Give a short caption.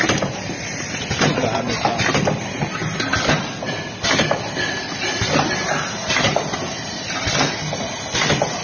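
Semi-automatic tube filling and sealing machine running: repeated metallic clicks and knocks from its turntable and air-driven stations over a steady hiss.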